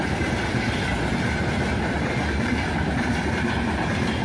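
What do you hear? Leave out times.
Freight train of open gondola wagons rolling past close by: a steady, loud rumble of steel wheels on rail with clattering over the rail joints.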